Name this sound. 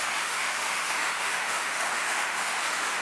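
applause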